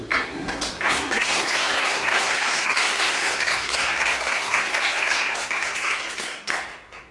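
Audience applauding. A few scattered claps turn into full applause about half a second in, then it dies away shortly before the end.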